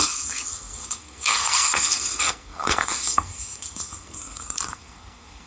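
A page of a hardcover picture book being turned by hand: faint paper crackles and a brief rustle, with a few sharp snaps as the page is lifted and laid down.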